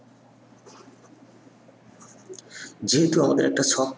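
Pen writing on paper: faint, scattered scratching strokes. About three seconds in, a man starts speaking, much louder.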